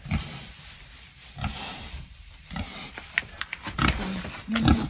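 A pig grunting in short bursts while rooting through fresh straw bedding to make her bed, with straw rustling between the grunts; the loudest grunt comes near the end.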